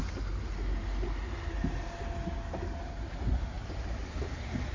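Steady low rumble of passing motorboat water taxis and their churning wake, with wind buffeting the microphone.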